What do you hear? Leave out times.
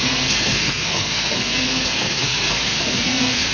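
Automatic corner-spout pouch sealing machine running: a steady hiss.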